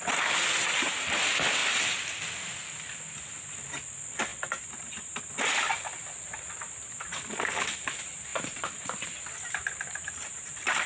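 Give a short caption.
Long-poled oil palm harvesting sickle (egrek) hooking and pulling through palm fronds.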